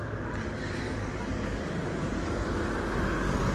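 A car driving along the street close by, its engine and tyre noise a steady hum that grows gradually louder as it approaches.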